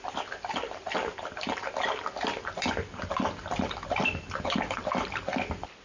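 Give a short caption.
Akita Inu lapping water from a bowl.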